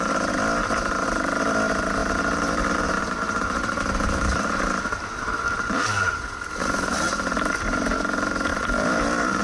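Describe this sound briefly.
Kawasaki KDX220's two-stroke single-cylinder engine running at speed on a dirt trail, rising and falling with the throttle.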